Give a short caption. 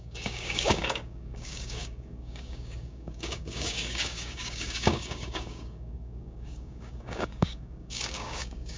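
Paper and cardboard gift packaging being handled and unwrapped: a box, ribbon and tissue paper rustling, scraping and crinkling, with several sharp clicks and knocks.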